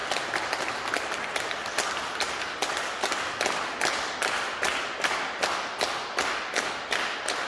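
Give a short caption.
Audience applauding.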